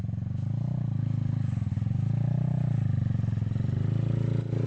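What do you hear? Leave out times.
Kawasaki dirt bike's engine running and revving up and down as it labours up a steep dirt climb with a helper pushing.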